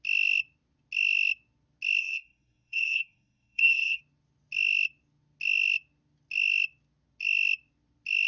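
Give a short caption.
Broad-winged tree cricket (Oecanthus euryelytra) singing at 22 °C.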